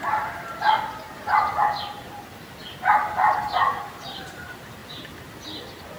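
A dog barking faintly: a few single barks about a second apart, then a quick run of three about two and a half seconds in, with small birds chirping.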